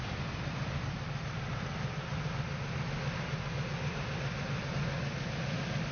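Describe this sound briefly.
1970 Chevrolet Camaro Z28's V8 engine idling steadily.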